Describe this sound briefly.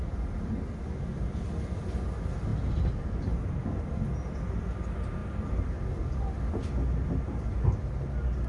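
Running noise of a Metrolink commuter train heard from inside the moving coach: a steady low rumble of wheels on the rails.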